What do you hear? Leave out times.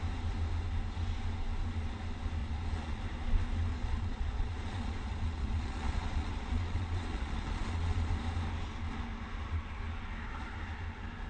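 Steady wind rushing over the microphone while moving fast downhill, a deep, unbroken rumble with a fainter hiss of rolling road noise above it.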